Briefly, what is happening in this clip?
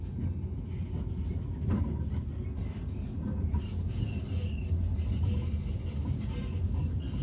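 Vienna tram running steadily, heard from inside the passenger car: a continuous low rumble of the car and its wheels on the rails.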